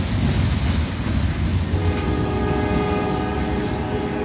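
Double-stack intermodal freight cars rumbling and clattering past over the rails. About one and a half seconds in, a locomotive horn starts a long steady blast over the rumble.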